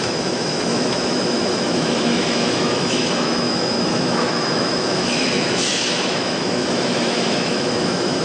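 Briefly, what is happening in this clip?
Steady, loud machinery noise in a plastic drum factory.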